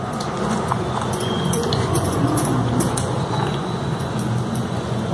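Wire whisk stirring gram flour and a poured paste in a glass bowl, its wires lightly clicking and scraping against the glass, over a steady low hum. One brief louder sound comes near the end.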